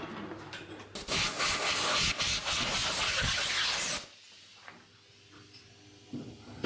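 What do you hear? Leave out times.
A milling machine runs and cuts metal.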